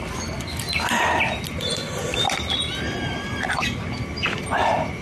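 Close-up eating of grilled oysters: hard shells click and tap against each other and the bowl several times, with two short wet slurps about half a second in and near the end.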